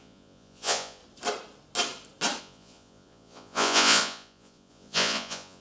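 Bandage or adhesive tape pulled off a roll in about six short rips, the longest about three and a half seconds in, while a dog's leg is wrapped.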